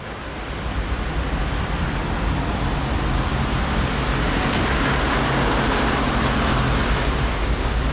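Street ambience fading in from silence: a steady low traffic rumble with an engine hum, swelling a little midway, and one sharp click about four and a half seconds in.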